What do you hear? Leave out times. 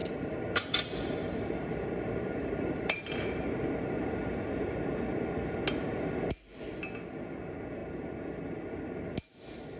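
Blacksmith's hammer striking steel on an anvil in scattered single blows, some in quick pairs, with a short metallic ring after each strike. A steady rushing noise runs underneath.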